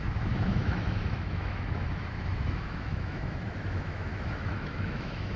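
Wind from the flight's airflow buffeting the camera microphone: a steady low rumble, with a couple of brief knocks right at the start.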